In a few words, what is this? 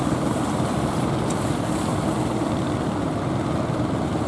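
boat engine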